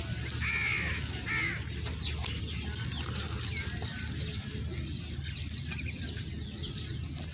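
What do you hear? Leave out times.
Dumba sheep tearing and chewing grass close by: a steady run of soft, crisp crunching clicks.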